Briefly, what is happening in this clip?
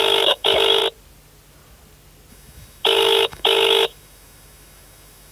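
Mobile network ringback tone played through the phone's speaker while the call waits to be answered.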